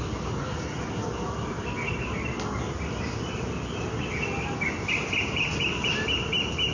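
Honeybees humming over an opened box hive, a low steady hum. A bird sings a quick run of repeated chirps from about five seconds in until nearly eight.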